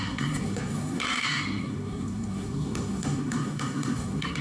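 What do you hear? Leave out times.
A knife cutting through a soft chocolate cake and scraping against the bottom of a glass baking dish.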